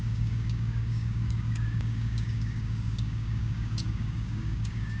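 Two GE Dash 9-44CW diesel-electric locomotives with V16 engines idling while standing, a steady low hum.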